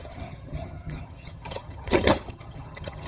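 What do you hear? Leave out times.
Plastic label being torn and peeled off an empty Aqua plastic water bottle, the thin bottle crinkling in the hands.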